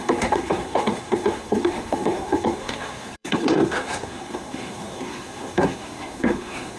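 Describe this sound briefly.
Screwdriver turning screws into the plastic housing of a Siemens Dynapower vacuum cleaner.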